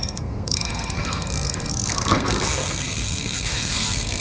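Lew's spinning reel clicking and whirring rapidly as a hooked redfish is fought on the line, with a brief break near the start.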